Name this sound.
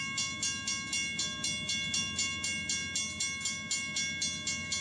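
crossing bell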